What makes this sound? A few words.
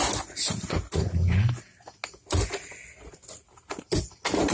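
tool handling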